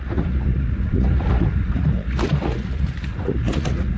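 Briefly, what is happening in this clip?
Wind buffeting the microphone and water lapping against the hull of a small fishing boat adrift, with scattered sharp ticks and knocks as the rod and float rig are handled.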